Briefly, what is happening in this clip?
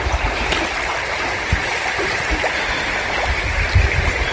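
River water flowing over shallow riffles: a steady rushing and gurgling of current, with a few brief low thumps on the microphone.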